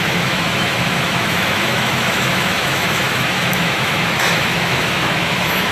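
Steady rushing noise of a commercial kitchen, with a low hum under it, and a single short click about four seconds in.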